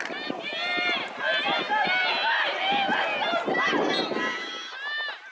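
Several voices shouting and calling out over one another during a lacrosse game, short rising-and-falling calls that overlap, dying away near the end.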